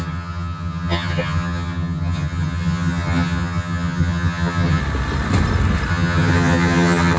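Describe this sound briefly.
Land Rover Defender's engine running at low revs as it crawls down a rutted, rocky lane, growing louder as it comes closer, with a few short knocks from the wheels and suspension over the rocks.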